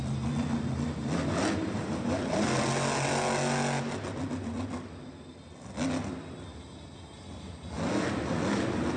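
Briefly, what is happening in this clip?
El Toro Loco monster truck's supercharged V8 engine revving hard over and over, pitch climbing and falling with each burst of throttle as the truck turns on the dirt, with short lulls between runs.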